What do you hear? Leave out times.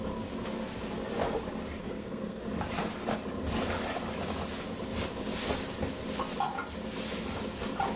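Kitchen handling sounds: scattered clinks and knocks of dishes and utensils over a steady hum.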